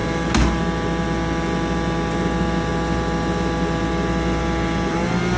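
Electric centrifugal juicer motor running with a steady whine while celery is pushed down its chute, with a single sharp knock about half a second in. Near the end the motor's pitch shifts.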